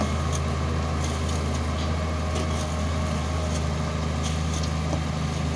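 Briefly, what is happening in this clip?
Hitachi Zaxis 350 excavator's diesel engine running steadily with a deep, even hum.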